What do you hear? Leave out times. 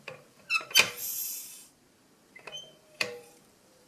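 Metallic clicks and clacks of a bench powder measure being worked.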